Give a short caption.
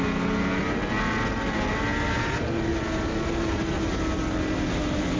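Ski-Doo MXZ Blizzard snowmobile engine running under way, its pitch climbing and falling several times as the throttle is opened and eased, over a steady rush of track and wind noise.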